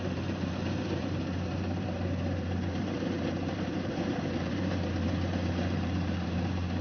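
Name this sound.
combine harvester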